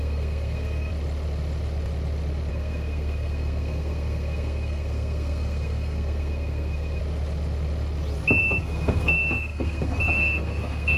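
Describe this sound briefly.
Takeuchi TB290 excavator's diesel engine running steadily.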